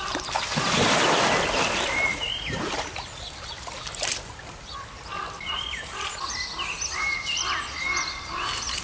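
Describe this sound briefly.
Brown bears wading through pond water, splashing in several loud bursts, with small birds chirping in the background.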